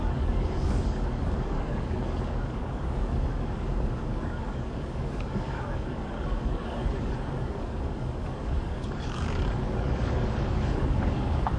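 Steady low rumble of a car driving slowly: engine and road noise.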